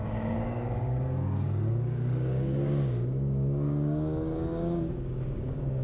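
Turbocharged Infiniti G37's V6 engine, heard from inside the cabin, pulling hard with a note like a GTR. The pitch climbs, drops at a gear change about two and a half seconds in, and climbs again before easing off about four and a half seconds in.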